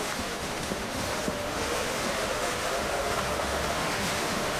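Pickup truck driving slowly along a leaf-covered woods trail, heard from a camera mounted low on its side: a steady rush of tyre and wind noise with a faint wavering whine.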